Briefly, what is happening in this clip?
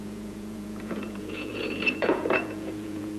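Linear induction motor's row of AC electromagnets humming.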